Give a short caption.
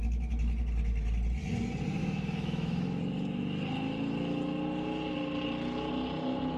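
1966 Chevrolet Nova's 408 cubic-inch small-block V8.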